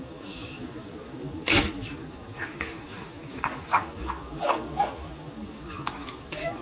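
A hen's beak pecking at greens right at the microphone: one sharp, loud peck about one and a half seconds in, then a handful of softer pecking clicks.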